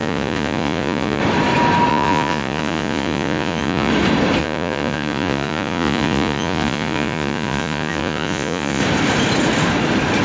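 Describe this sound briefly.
Freight train cars rolling past at steady speed: a continuous rumble of steel wheels on the rails, even in level throughout.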